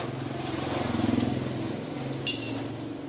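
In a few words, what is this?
insects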